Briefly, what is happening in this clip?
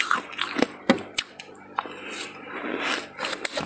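Soft freezer frost being chewed close to the microphone: a dense, irregular run of sharp crunches and crackles.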